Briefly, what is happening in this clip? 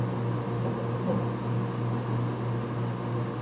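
Steady low machine hum.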